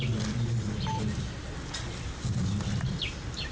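Small birds chirping, with short calls that fall in pitch, two close together near the end.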